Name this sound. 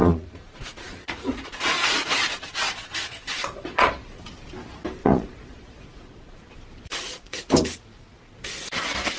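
scouring pad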